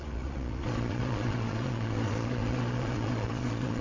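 Steady low electrical hum with an even hiss of background noise; its tone shifts slightly about a second in.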